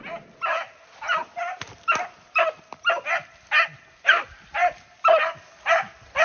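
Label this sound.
shotgun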